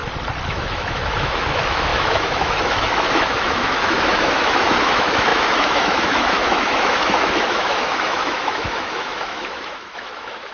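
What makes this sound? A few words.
pool water feature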